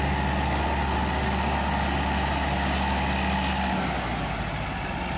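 Caterpillar 951 crawler loader's diesel engine running steadily as the machine moves over dirt; the engine note drops a little about four seconds in.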